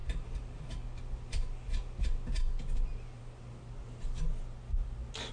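A few light, scattered clicks and taps of hands working on a small metal lathe assembly with its fasteners, over a steady low hum. The sharpest click comes near the end.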